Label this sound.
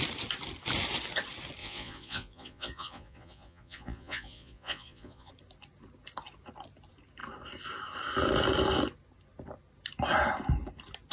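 chewing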